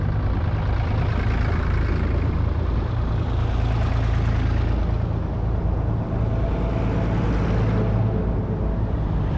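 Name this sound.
tractor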